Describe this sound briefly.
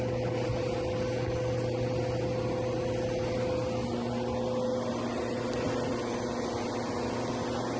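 Bissell bagless upright vacuum cleaner running steadily over a rug, its motor giving a steady hum under a rush of air.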